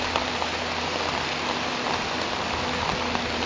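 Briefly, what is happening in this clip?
Steady rain falling and pattering on surfaces.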